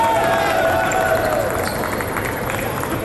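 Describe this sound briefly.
Indoor volleyball rally: sharp smacks of the ball being served, passed and hit.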